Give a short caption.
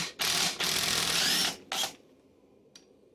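Cordless impact driver with a 5 mm Allen bit hammering out small bolts in a Polaris RZR transmission case, bolts typically held with Loctite.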